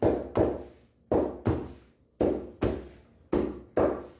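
A pizza cutter chopping down through a pizza onto its base, making sharp knocks in pairs, about eight strokes in all.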